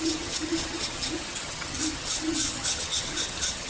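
Mulcuto slant safety razor scraping through lathered stubble in short, quick strokes, about four a second.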